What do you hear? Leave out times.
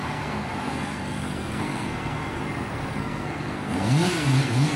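Chainsaw cutting into a tree trunk, its engine speeding up and slowing again and again as it works the cut.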